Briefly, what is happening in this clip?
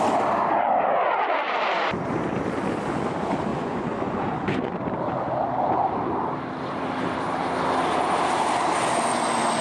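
Jet noise from F-16 fighters flying past low in a series of edited passes, with abrupt cuts between shots.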